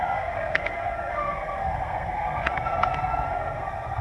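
Ambient drone from an experimental cassette: a steady hiss-like band with faint, slowly wavering high tones over it. A few soft clicks come about a second in and again near the end.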